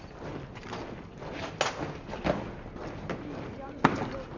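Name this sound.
footsteps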